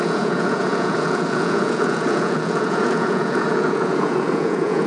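Pellet grill running with its lid open: a steady, even whooshing hum from its fan and fire pot.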